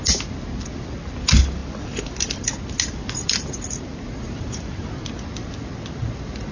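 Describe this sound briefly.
Small metal clicks and clinks of jewelry pliers working a jump ring onto a metal dragonfly pendant.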